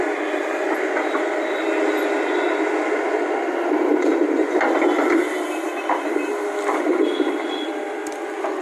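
Heavy construction machine's engine running steadily, with a cluster of knocks and scrapes about four seconds in and a few more near the end.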